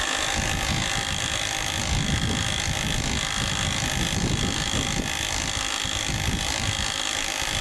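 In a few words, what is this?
electric winch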